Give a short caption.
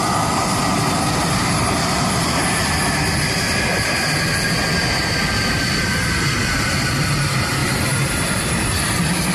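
The twin Pratt & Whitney F119 turbofans of an F-22 Raptor running at ground idle: a steady high whine over a rushing noise.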